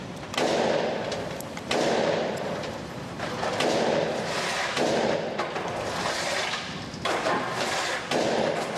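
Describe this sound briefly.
Gunfire echoing in an indoor shooting range.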